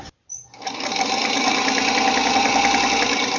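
Sewing machine stitching a seam through quilting cotton, starting about half a second in and then running steadily at an even speed.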